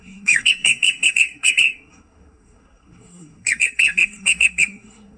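Cockatiel singing two quick runs of about seven sharp, repeated chirping notes each, the runs about two seconds apart.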